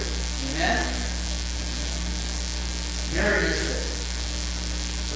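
Steady electrical mains hum throughout, with a few short bits of a man's voice about half a second in and again around three and a half seconds in.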